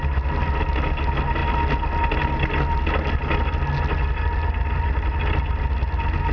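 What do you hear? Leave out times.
Off-road kart's engine running steadily while driving along a wet gravel road: a loud, even drone heavy in the low end, with a thin steady whine on top.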